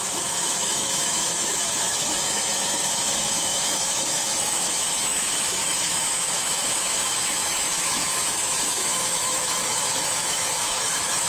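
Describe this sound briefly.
Large band sawmill running, its blade cutting lengthwise through a log as it is fed through: a steady, high-pitched noise with no let-up.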